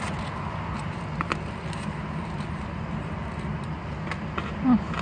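Biting into and chewing a banh mi on crusty baguette bread: scattered soft crunches and mouth clicks over a steady low hum, with a short hum of the voice about five seconds in.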